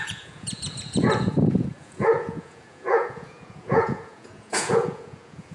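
German Shepherd puppy barking repeatedly, about once a second: wary barks at a plant pot that is rolling in the wind. The first bark is the loudest.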